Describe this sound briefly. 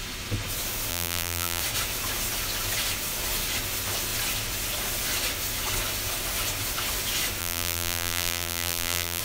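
Water at a rolling boil around broccoli and cauliflower florets in a pan.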